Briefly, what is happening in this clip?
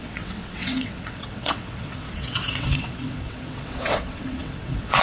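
Clear slime packed with chunky glitter being kneaded and squished by hand: soft, irregular crackling and crunching.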